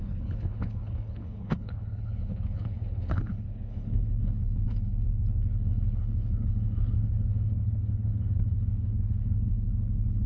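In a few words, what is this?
engine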